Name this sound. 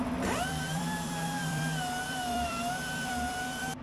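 air sander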